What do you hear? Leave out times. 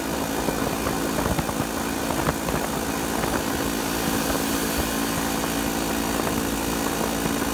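Yezdi motorcycle engine running at a steady cruising speed, with wind buffeting the microphone.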